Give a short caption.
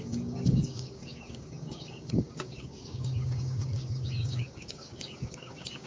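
Bonsai scissors snipping small twigs, a quick string of short sharp clicks, over birds chirping.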